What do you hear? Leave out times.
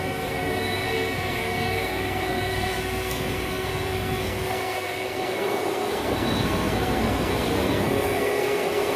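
New York City subway train running.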